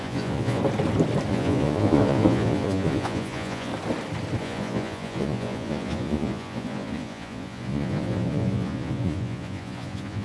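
Rolling thunder rumbling low over steady rain. The rumble slowly fades, then swells again about seven and a half seconds in.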